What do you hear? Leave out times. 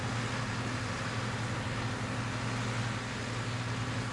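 Heavy farm machinery engines running steadily.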